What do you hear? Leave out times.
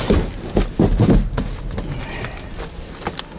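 Cardboard boxes being shifted and dragged about inside a steel dumpster: irregular knocks, scrapes and rustling against the bin's metal walls, with several stretches of low rumble.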